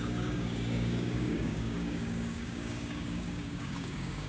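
A motor vehicle's engine running steadily with a low hum.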